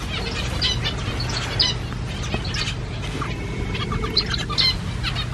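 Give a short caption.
A flock of small aviary finches, zebra finches among them, chirping and calling constantly in short, high notes.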